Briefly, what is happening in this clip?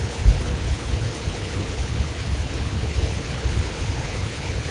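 Steady low hiss of outdoor background noise.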